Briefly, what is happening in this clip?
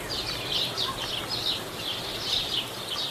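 A dense, unbroken chorus of small, high-pitched chirps from wild animals, with a few short whistled phrases standing out now and then.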